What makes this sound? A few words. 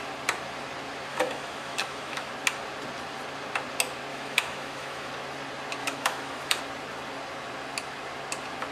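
wrench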